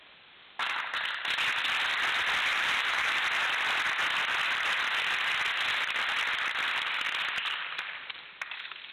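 Audience applause, starting suddenly about half a second in, loud and steady for several seconds, then dying away into a few last scattered claps near the end.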